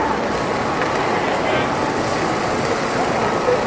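Busy pedestrian street ambience: a steady hum of traffic with indistinct chatter from passers-by.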